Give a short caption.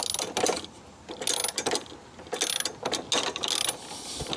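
Hand socket ratchet clicking in short, uneven runs.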